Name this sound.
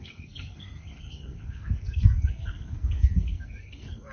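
chicken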